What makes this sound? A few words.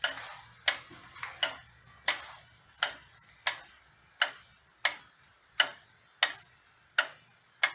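wall clock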